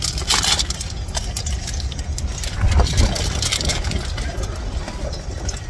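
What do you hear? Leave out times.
Wind buffeting the microphone with a steady low rumble, over crinkling of a thin plastic lunchmeat wrapper as a package of sliced corned beef is opened and slices are peeled out.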